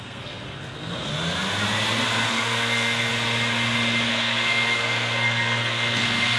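A motor-driven machine starts up about a second in. Its pitch climbs for about a second, then it runs steadily with a low hum and a thin high whine over a hiss.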